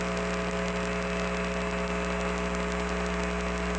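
Steady hum and hiss of the Apollo air-to-ground radio channel with no one transmitting, with faint, evenly spaced ticking under it.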